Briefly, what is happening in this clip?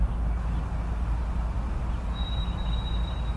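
Steady low rumble of a distant freight train slowly approaching behind a GE ET44AH diesel locomotive. Birds call over it.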